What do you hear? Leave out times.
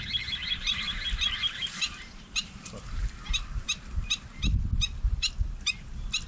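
Birds calling: repeated short, sharp calls.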